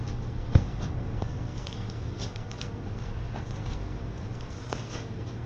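Thin origami paper crackling and rustling in the fingers as it is folded and creased, with one sharp click about a second in. A faint steady low hum lies underneath.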